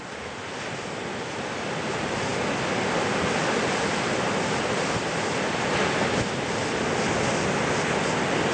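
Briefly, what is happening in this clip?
Ocean surf breaking on a beach: a steady wash of waves, with wind buffeting the microphone.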